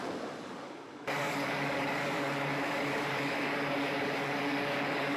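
A broad rushing, wind-like noise fades for about a second, then cuts abruptly to the steady drone of an E-2 Hawkeye's turboprop engines and propellers, several steady tones held at a constant pitch.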